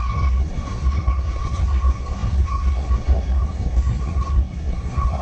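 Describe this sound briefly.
A children's amusement-park ride train running along its track: a steady low rumble with a constant high whine over it and faint clicks.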